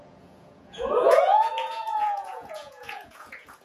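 Audience whooping and clapping: about a second in, several voices break into a long cheer that rises and then falls, with quick hand claps running on under it to the end.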